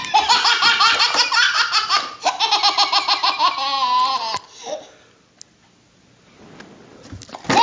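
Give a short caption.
A baby laughing hard.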